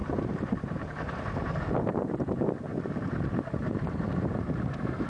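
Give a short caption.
An engine running steadily as a low drone.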